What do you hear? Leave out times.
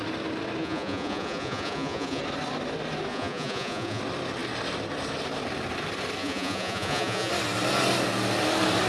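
IMCA Modified dirt-track race cars' V8 engines running around the oval, their pitch wavering as they work the throttle.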